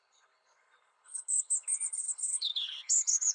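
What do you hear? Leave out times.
Birds chirping in short, high, quick phrases with pauses between them.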